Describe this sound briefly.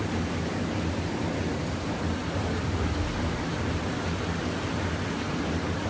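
Plastic film pre-washer running: a steady machine hum with rushing, splashing water in its washing tank.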